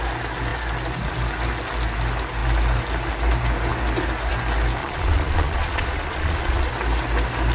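Sprite-and-oyster-sauce braising liquid sizzling and bubbling in a wok as it reduces nearly dry around a whole chicken, while a spoon bastes the sauce over it. A steady low hum runs underneath.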